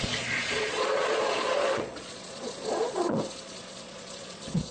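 Kitchen sink sprayer hissing water into a stainless-steel sink for about two seconds, then the faucet running in a softer steady stream. Two knocks come against the sink, about three seconds in and near the end, and the water cuts off at the end.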